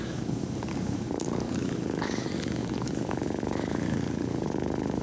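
A kitten purring while a finger strokes its head, a sign of a content, drowsy cat. The purr swells and fades about four times, with each breath.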